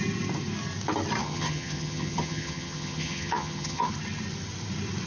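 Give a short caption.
Food frying in hot oil in a kadai.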